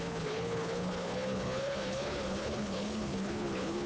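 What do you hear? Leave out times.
Modified 4x4 pulling truck's engine at full throttle on a pull.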